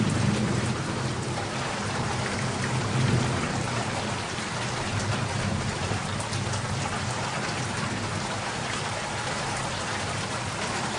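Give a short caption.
Heavy rain falling steadily in a thunderstorm.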